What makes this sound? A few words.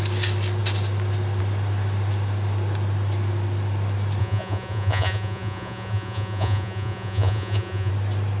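plastic bag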